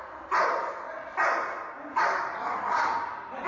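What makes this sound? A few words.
dog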